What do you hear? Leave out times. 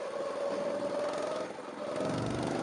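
Go-kart's small engine running under throttle.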